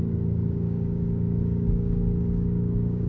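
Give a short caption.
Lamborghini Urus twin-turbo V8 engine running at steady cruise, heard from inside the cabin.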